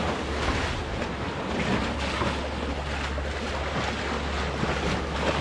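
Rough seawater surging and splashing in the gaps between concrete tetrapod breakwater blocks, with wind buffeting the microphone as a steady low rumble.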